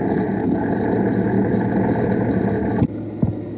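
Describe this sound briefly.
An idling engine's belt-drive tensioner idler pulley, heard through a contact listening probe: a steady, rough rumbling hum from the pulley that is suspected of having a bad bearing.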